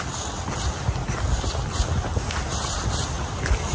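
Footsteps on a paved stone path at a walking pace, about two steps a second, over a low rumble.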